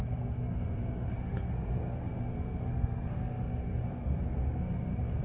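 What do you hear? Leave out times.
Railway station platform ambience.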